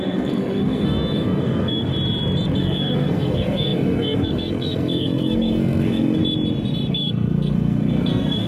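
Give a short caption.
Engines of a group of Vespa scooters running together as they ride in convoy, many engine notes overlapping and rising and falling in pitch as riders speed up and ease off.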